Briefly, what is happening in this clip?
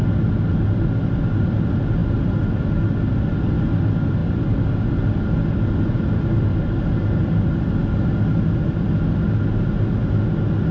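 Cabin noise of a Boeing 767-400ER in its climb after takeoff, heard beside the wing: the GE CF6-80C2 turbofan engines and airflow make a steady deep rumble with a couple of constant whining tones.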